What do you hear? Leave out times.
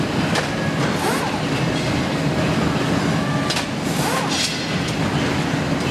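Loud, steady factory-floor machinery noise: a constant low hum with frequent metallic clanks, short hissing bursts and brief squeals.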